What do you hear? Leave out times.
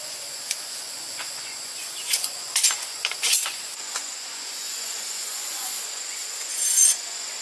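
Machete knocking against and scraping along a bamboo pole as it is trimmed.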